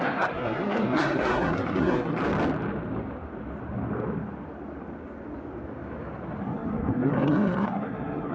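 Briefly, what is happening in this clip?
Jet noise from a JF-17 Thunder fighter's single Klimov RD-93 turbofan during a flying display.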